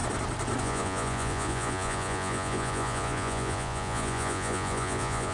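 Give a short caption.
Yellow coloured pencil scratching steadily on drawing-pad paper in small back-and-forth strokes, filling in a little circle.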